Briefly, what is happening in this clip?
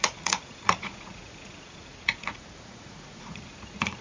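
Metal lock pick clicking against the pins of an ISEO euro cylinder lock under tension while it is being picked. A quick run of sharp clicks comes first.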